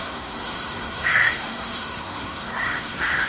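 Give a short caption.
Wild birds calling.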